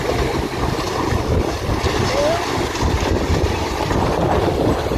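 Gusty wind buffeting the microphone, a rumbling rush that swells and eases, over the wash of choppy river water.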